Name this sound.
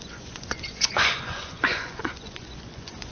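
campfire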